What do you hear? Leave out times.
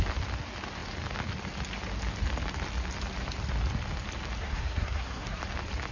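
Steady rain falling on a street.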